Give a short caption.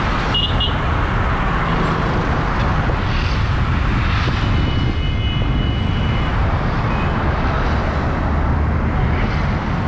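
Car driving through town traffic: a steady rumble of engine, tyres and road noise.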